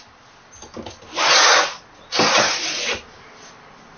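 Window shade worked by hand: a click, then two whirring rasps about a second apart, each under a second long.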